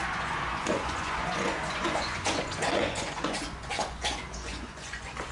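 A husky lapping water from a stainless steel bowl: a run of irregular wet laps and splashes, with small clinks against the metal.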